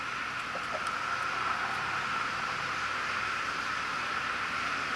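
Steady outdoor background hiss, even in level, with a couple of faint ticks about a second in.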